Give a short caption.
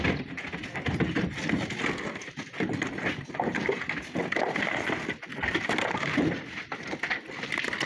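Flat natural stone slabs clattering and knocking against each other as they are lifted off a stack and thrown down onto a pile, in irregular knocks throughout.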